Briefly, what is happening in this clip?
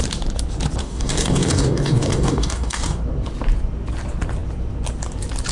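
Foil trading-card pack wrappers crinkling and crackling as the packs are handled, in irregular bursts of small crackles.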